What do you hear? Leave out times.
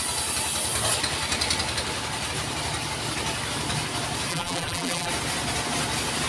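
Engine-driven portable band sawmill running steadily while its blade saws through a log. The high cutting hiss drops out briefly a few times over the engine's drone.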